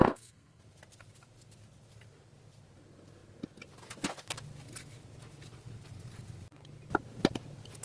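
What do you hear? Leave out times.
Steel parts handled on a workbench: scattered light clicks and taps as coated steel plates and whole ball bearings are set into a steel forge-welding canister.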